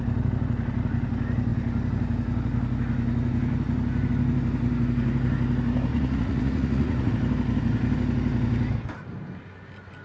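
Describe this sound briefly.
KTM 1290 Adventure's V-twin engine running at a steady cruise.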